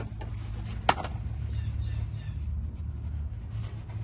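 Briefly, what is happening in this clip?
Handling noise under a vehicle.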